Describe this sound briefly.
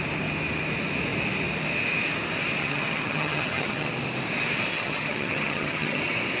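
Airbus A320 jet engines running during pushback: a steady high whine over a broad rush of noise.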